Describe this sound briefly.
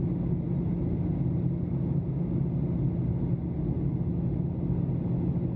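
Steady in-flight cabin noise of a Boeing 737-800: a constant low drone of airflow and the CFM56-7B turbofan engines, heard from inside the cabin, with no change in pitch or level.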